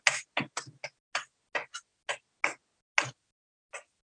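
Chalk writing on a blackboard: a dozen or so short, faint taps and scrapes at an uneven pace as letters are written out.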